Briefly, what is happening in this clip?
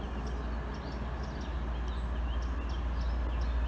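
Diesel multiple-unit passenger train approaching slowly, its low rumble growing steadily louder, with birds chirping throughout.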